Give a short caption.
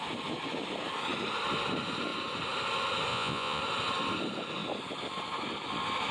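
Hi-rail truck reversing along the track with its gondola cars, a steady rumbling noise of truck and rolling wheels with wind buffeting the microphone. A faint, repeated beep of a backup alarm sounds over it.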